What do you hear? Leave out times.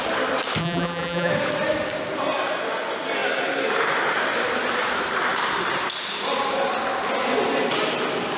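Table tennis rallies: the celluloid ball clicking off rackets and the table in quick runs of hits, with people talking in the background.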